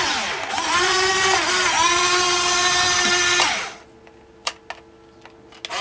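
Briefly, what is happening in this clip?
Small electric gear motors of a HuiNa 1550 1/12-scale RC excavator whining in several separate bursts as it drives and turns on its tracks.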